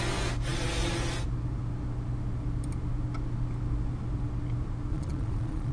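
A steady low hum with a hiss over it that cuts off about one and a half seconds in, followed by a few faint clicks.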